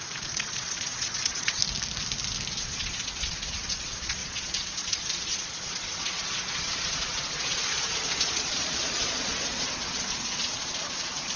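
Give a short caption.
Steady spring rain falling, a continuous hiss with many individual drops ticking close by.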